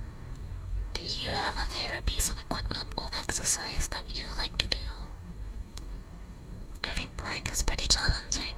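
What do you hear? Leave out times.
A woman whispering in several runs of phrases, with short pauses between them.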